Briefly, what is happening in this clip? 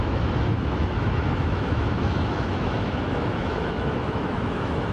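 Jet airliner engines at takeoff thrust, a loud steady rumble.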